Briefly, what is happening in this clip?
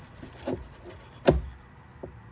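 Scattered knocks and clicks of the pedestrian-warning speaker box and its bracket being pushed and bent around by a gloved hand.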